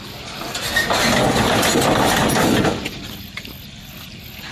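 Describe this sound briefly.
Loncin petrol engine of a rubber-tracked remote-control lawn mower running as the machine drives down steel loading ramps, with clanks and rattles.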